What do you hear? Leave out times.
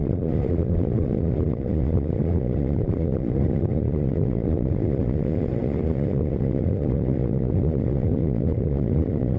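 KTM motorcycle cruising at steady speed, its engine buried in a loud, steady low rush of wind buffeting the bike-mounted camera's microphone.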